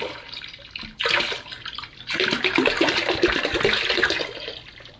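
Windshield washer fluid poured from a jug into a plastic tub that already holds several gallons, splashing into the liquid. A short splash comes about a second in, then a steady pour for about two seconds that tails off near the end.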